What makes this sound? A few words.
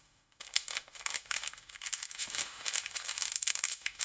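plastic packet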